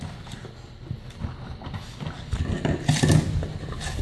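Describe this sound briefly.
Plastic water bottle crackling and knocking on a hardwood floor as a French bulldog puppy bites and paws at it, in irregular clicks and crackles, with the puppy's claws and paws on the floorboards.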